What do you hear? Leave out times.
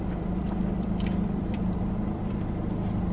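A steady low hum inside a car, the loudest sound throughout, with faint chewing and a few soft clicks of someone biting into and eating a hot dog in a bun.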